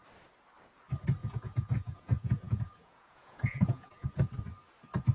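Typing on a computer keyboard: two runs of quick keystrokes, several a second, with a short pause between them.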